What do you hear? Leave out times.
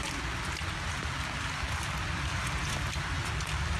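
Wind rumbling on the microphone.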